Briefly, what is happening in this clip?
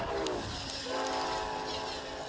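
Locomotive horn sounding as a train rushes past through snow.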